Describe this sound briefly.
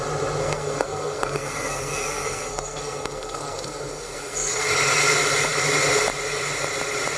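A train running along the track, a steady mechanical rumble and hum.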